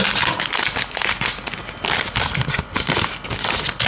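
Scissors snipping open a plastic art-card pack, and the wrapper crinkling as it is handled: a run of irregular crackles and clicks.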